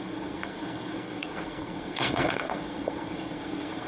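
Hands working clay horses on a wire armature: a quick run of sharp clicks and taps about two seconds in, then one softer tick, over a faint steady room hum.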